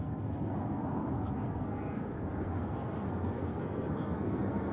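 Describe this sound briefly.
Sikorsky S-64 Skycrane helicopter flying at a distance: a steady low rumble of its rotors and engines.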